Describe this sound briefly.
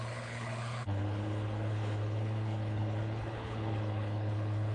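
A 1978 Bedford M Series 4x4 truck's petrol engine running under load as the truck drives off-road. It is first heard from inside the cab.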